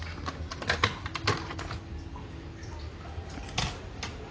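Plastic clicks and knocks from a laptop's top case being lifted off its base: a run of sharp clicks in the first second and a half, then a louder knock a little before the end.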